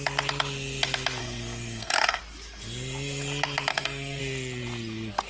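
Someone imitating an excavator engine with his mouth: a steady low humming drone held for about two seconds, a short break, then held again for over two seconds. Quick runs of plastic clicks from the hand-worked toy excavator come in between, with a brief rustle of dirt about one and a half seconds in.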